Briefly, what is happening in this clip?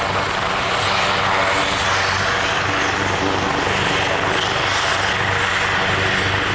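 AgustaWestland AW139 twin-turbine helicopter running on the ground with its rotors turning, holding a steady high turbine whine over the beat of the rotor before lift-off.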